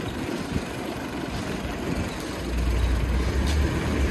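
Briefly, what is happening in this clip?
Ride on a bicycle over a wet road.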